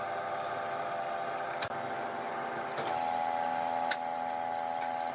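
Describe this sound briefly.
Electric motor of a woodworking machine whining steadily.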